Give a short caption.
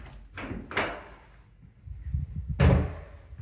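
Interior door being handled: a string of irregular knocks and bumps.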